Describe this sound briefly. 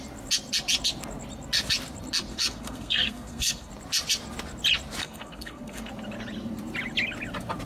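A flock of budgerigars chirping and chattering.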